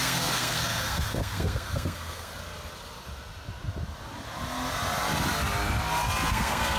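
A 1994 Suzuki Carry kei truck's small three-cylinder engine drives past close by, its pitch dropping as it goes. It fades, then comes round and passes again a few seconds later, rising and falling in pitch. Wind buffets the microphone in between.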